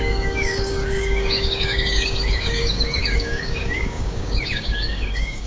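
Several small songbirds chirping and warbling, one with a rapid trill about a second in. A few low held tones fade away around the middle, and the whole sound fades out at the very end.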